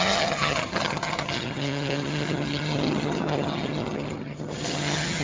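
Mitsubishi Lancer Evolution rally car's turbocharged four-cylinder engine revving hard as it powers out of a corner, its pitch climbing and dropping through several gear changes. Near the end, a second rally car's engine rises as it comes closer.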